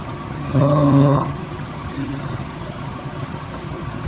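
A man's brief low hummed 'mm', about a second in, with otherwise quiet room tone.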